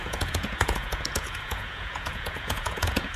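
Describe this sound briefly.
Typing on a computer keyboard: a quick, uneven run of keystroke clicks.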